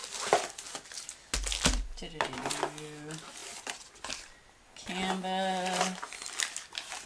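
Clear plastic packaging crinkling as a rolled diamond painting canvas in its sleeve is handled, with a heavy thump a little over a second in.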